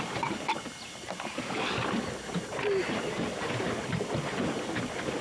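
Pedal boat underway on a pond: water churning from the paddle wheel with a steady wash and irregular small knocks and creaks from the boat.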